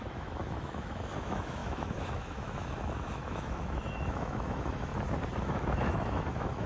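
Steady rush of a moving vehicle, with wind buffeting the microphone.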